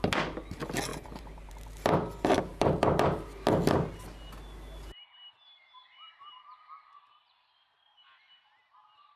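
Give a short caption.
Scraping, clicks and knocks of a steel screwdriver prying apart the rusted riveted handle of an old hawkbill folding pruning knife, with pieces breaking off.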